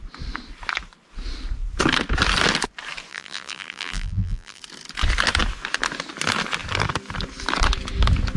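Foil military ration pouch crinkling and rustling in the hands in irregular bursts as it is opened and water from a plastic bottle is added to it.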